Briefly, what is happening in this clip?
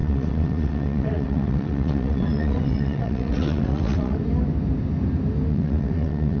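Inside a CTA 2600-series rapid-transit railcar as it pulls out of an elevated station and runs on: a steady low rumble of wheels and traction motors, with a thin steady whine above it.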